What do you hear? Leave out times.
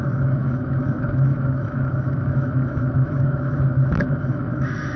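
Polygon Stratos S7 road bike on carbon wheels rolling along an asphalt path: a steady low hum of tyres and drivetrain, with scattered clicks and knocks.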